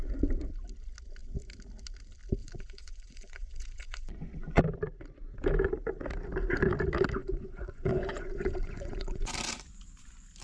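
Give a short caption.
Underwater sound picked up by a diving camera: muffled water movement and bubbling, with many small clicks and crackles.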